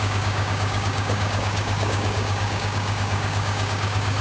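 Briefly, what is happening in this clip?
Mitsubishi Aero Midi bus's 6D17 inline-six diesel engine idling with a steady low hum. It grows louder.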